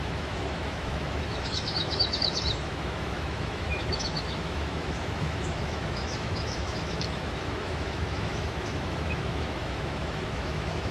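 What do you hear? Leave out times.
Steady rushing of flowing stream water.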